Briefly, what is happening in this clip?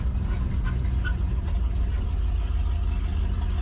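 Engine of a 1985 Ford F-250 race truck with an Edelbrock carburetor, running under way with a steady low drone.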